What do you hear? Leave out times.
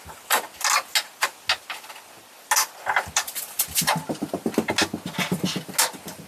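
Sharp, irregular clicks and knocks of metal bar clamps being set and tightened on a plywood cabinet.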